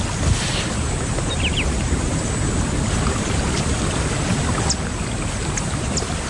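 Steady outdoor ambience of low rumble and hiss, like wind or moving water, with a few faint high chirps.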